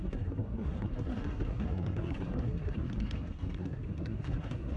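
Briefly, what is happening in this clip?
Wind buffeting the microphone of a camera on a Commencal Supreme downhill mountain bike riding fast down a dirt trail. Under the steady rumble come tyre noise and frequent short clicks and rattles as the bike jolts over the ground.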